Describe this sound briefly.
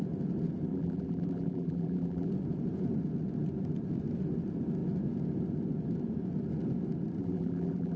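Steady, loud cabin noise of an Airbus A320-214 with two CFM56-5B4/P engines running: an even low rumble of engines and airflow that does not rise or fall.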